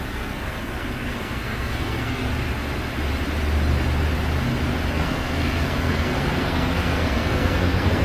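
Train approaching along the tracks: a steady low rumble of locomotive and wheels, growing louder about three seconds in.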